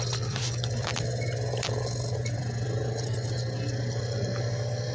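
COOAU DVD player reading a disc at its loading screen: a few sharp clicks in the first two seconds, then a faint whir rising slowly in pitch as the disc spins up, over a steady low hum.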